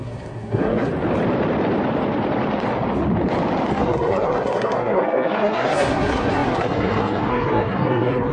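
Airstrike on a city: a loud, steady roar sets in suddenly about half a second in and carries on, turning harsher a little past the middle as a bomb bursts among the buildings.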